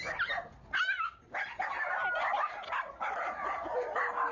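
Dog barking and yelping in quick, overlapping calls.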